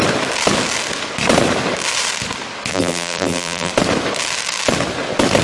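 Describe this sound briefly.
A 146-shot firework cake (LF-25146-1 '2 Mins Potted Cake') firing its tubes in rapid succession.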